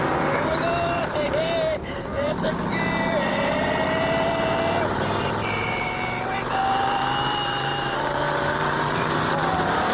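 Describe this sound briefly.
A car engine running under long, wavering tire squeals as the car skids.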